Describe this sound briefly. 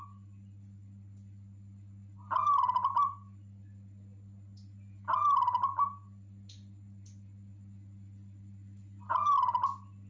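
Zebra dove (local perkutut) singing.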